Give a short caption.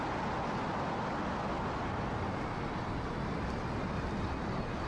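Steady wind rush over the microphone with road and tyre noise from riding an e-bike at speed.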